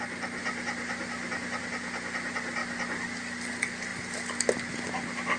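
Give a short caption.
Pregnant black Labrador retriever, 60 days into her pregnancy, panting steadily.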